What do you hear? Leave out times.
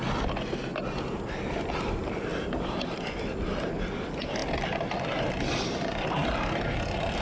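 Cyclocross bike ridden over rough ground: tyres rumbling, with the frame and drivetrain rattling and clicking, and wind on the microphone.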